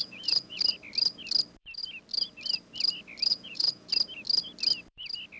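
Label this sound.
insects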